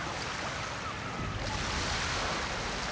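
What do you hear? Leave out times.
Waterfront ambience: wind on the microphone and moving harbour water, swelling and easing, over a steady low hum.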